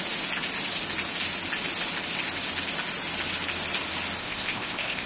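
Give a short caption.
Heavy rain falling steadily on leafy trees: an even hiss with a fine patter of drops.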